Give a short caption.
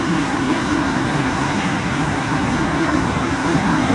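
A PKP EP09 electric locomotive at the head of an express train, heard with irregular swells of low rumble.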